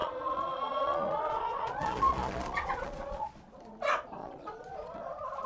Hintermeilingen, Waldbrunn (Westerwald), Deutschland - hen house
hen house sounds, they will be broilers soon...
(Sony PCM D50)